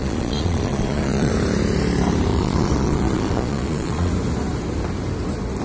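Large coach's diesel engine pulling away at low speed: a steady drone that swells about one and a half seconds in as the bus passes, then eases off near the end.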